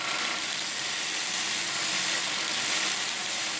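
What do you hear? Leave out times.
Homemade belt sander driven by a sewing-machine motor, its abrasive belt grinding a steel knife blade in a steady rasp.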